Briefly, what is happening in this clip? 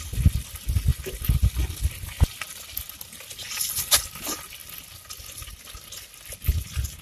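A masala-coated piece of red snapper frying in hot oil in a clay pot.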